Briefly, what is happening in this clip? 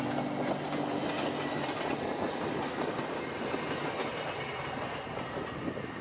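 Narrow-gauge rail motor car and the tank car it tows rolling past on the track, wheels clicking over the rail joints.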